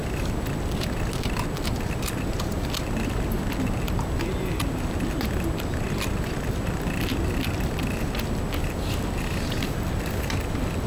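A Shiba Inu gnawing a hard cowhide chew: irregular sharp clicks and cracks of teeth working on the chew, a few at a time with short gaps.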